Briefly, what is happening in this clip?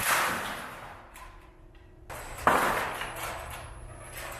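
Slit sheet-metal strips rattling and scraping as they run through a coil slitter and powered recoiler, over a steady machine hum.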